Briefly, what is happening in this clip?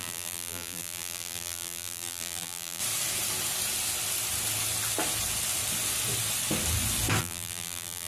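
Food frying in ghee in a pan: a sizzle with scattered clicks and scrapes as dry nuts are stirred.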